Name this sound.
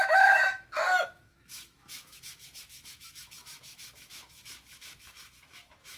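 chicken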